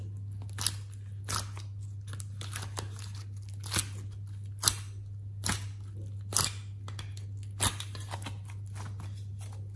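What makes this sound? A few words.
slime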